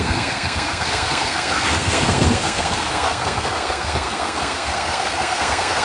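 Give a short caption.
Sea surf breaking and washing over a boulder seawall, a steady rushing wash, with wind buffeting the microphone.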